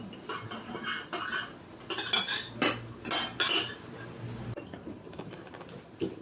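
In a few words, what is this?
cutlery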